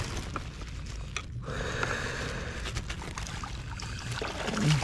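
Small wooden boat on open water: a steady low wind rumble on the microphone, with scattered small knocks and a brief rustle as fishing gear and a landing net are handled in the boat.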